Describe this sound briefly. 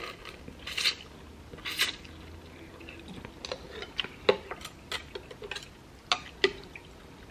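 Noodles slurped from chopsticks in several short pulls.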